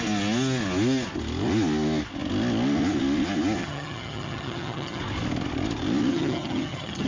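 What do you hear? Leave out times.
Off-road motorcycle engine being ridden hard, its pitch rising and falling over and over as the throttle is opened and closed.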